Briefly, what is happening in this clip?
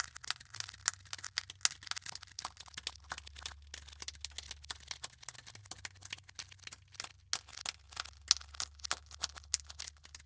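Dense, irregular crackling over a steady low hum.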